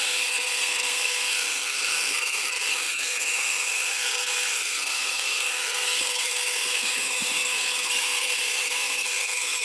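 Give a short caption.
Handheld electric hot-air blower running steadily with a constant whine, blowing over wet alcohol ink to spread and dry it.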